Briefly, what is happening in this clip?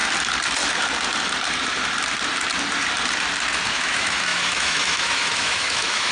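Model trains running on the layout's track: a steady, hiss-like running noise of their motors and wheels.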